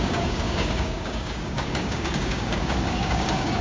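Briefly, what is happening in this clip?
R160B subway train pulling into the station: a loud rumble of steel wheels on rail with clicks over the rail joints. The motors' whine falls in pitch as the train brakes and slows.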